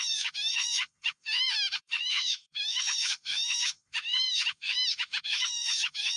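Pied triller (kapasan kemiri) calls from a lure-call recording: a busy, unbroken run of harsh, scratchy chattering notes, about two a second with only brief gaps.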